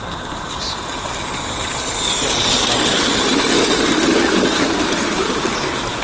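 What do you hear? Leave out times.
Small-scale garden-railway model train running past.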